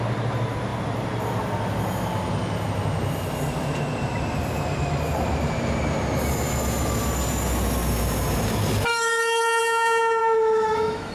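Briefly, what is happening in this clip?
NIR 111 Class diesel locomotive running under power as it approaches, its engine note falling gradually.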